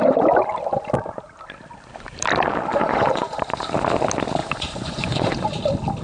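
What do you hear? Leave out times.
Sea water washing against the shore rocks, with wind on the microphone, as a steady rushing noise.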